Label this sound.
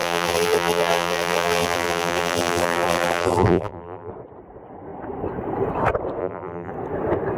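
stream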